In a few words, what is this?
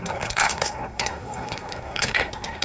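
marble machine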